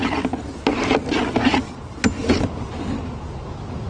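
Sewer inspection camera's push cable being fed quickly down a cast iron vent stack, scraping and rubbing, with a few sharp knocks. The noise dies down in the last second or so.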